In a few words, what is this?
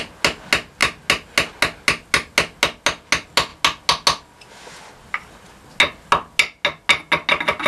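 hammer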